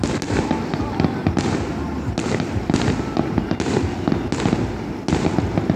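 Aerial fireworks exploding in a dense, irregular string of sharp bangs and crackles, a few bangs a second.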